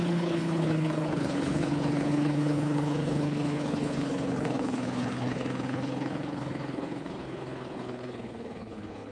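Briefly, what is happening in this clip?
Semi truck's diesel engine at full power dragging a weight-transfer pulling sled.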